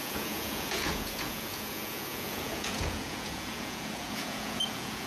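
Sliding front doors of a Haas VF-2 CNC vertical mill's enclosure being pushed shut, with a knock about a second in and a louder thud about three seconds in, over the machine's steady hum.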